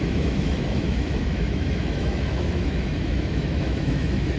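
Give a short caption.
Freight cars of a Florida East Coast intermodal/manifest train rolling past a grade crossing: a loud, steady low rumble of wheels on rail.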